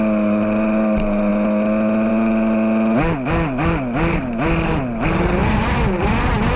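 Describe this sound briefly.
1/5-scale RC car's small two-stroke gas engine, recorded on board, revving up and down as it is driven over rough grass, with knocks and rattles from the chassis.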